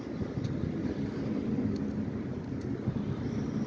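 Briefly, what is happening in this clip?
Steady low vehicle rumble with a faint, even drone and a few faint ticks.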